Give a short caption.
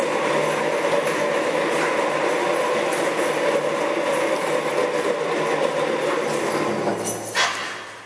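Casters of a wheeled office chair rolling over a hard tiled floor as it is pushed along with a person's weight on it.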